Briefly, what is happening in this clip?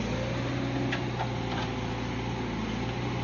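Diesel engines of a Mahindra tractor and a JCB 3DX backhoe loader running.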